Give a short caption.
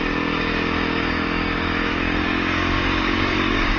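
Suzuki DR-Z dual-sport motorcycle's single-cylinder engine running under way, with wind and road noise.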